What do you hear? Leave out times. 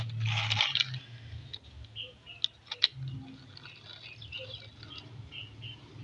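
Small plastic toy cars pushed by hand across a gritty concrete floor.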